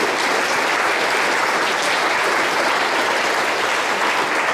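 Lecture-hall audience applauding: a steady, even patter of many hands clapping that fades away near the end.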